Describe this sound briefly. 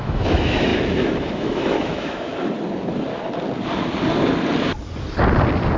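Rushing wind buffeting the microphone of a board-mounted or body-worn action camera as a snowboard slides fast down a piste, its base and edges scraping over the snow.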